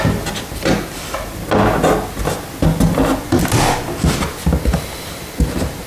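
Light, irregular wooden knocks and taps as hands handle and press thin wood strips against a bookshelf's plywood back, with faint rubbing between them; the sharpest knock comes about one and a half seconds in.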